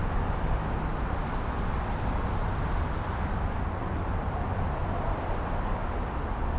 Montreal: Autoroute 40 Spaghetti Junction - Autoroute 40 Spaghetti Junction
equipment used: M-Audio Microtrack Stereo Cardoid Mic
I walked around the overpass, taking note of the traffic, the drops of water from overhead, and the majestic pigeons.